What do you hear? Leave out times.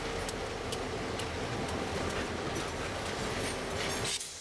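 Diesel freight locomotive's air horn sounding at a grade crossing.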